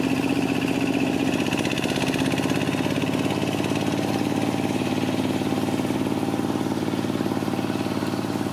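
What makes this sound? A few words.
engine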